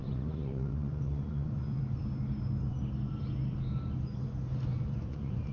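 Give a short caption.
Boat motor running at a steady, even hum, pushing a small fishing boat across the water. Faint bird chirps sound over it.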